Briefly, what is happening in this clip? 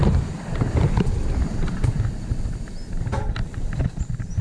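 Full-suspension mountain bike descending a rough dirt trail at race speed: heavy wind buffeting on the helmet-mounted microphone with a constant stream of clicks and rattles from the bike and its tyres over the bumpy ground.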